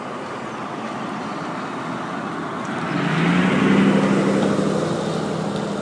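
A police car driving past: engine and tyre noise swell to a peak about three and a half seconds in and then fade as it moves away, leaving a low engine hum.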